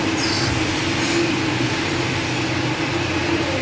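Soft breath blowing to cool a hot forkful of pancake, over a steady low hum and rush of kitchen background noise.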